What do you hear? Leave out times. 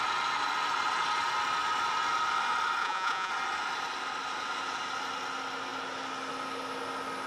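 Citizen L20 CNC Swiss-type screw machine running: a steady mechanical hum with a high, unbroken whine.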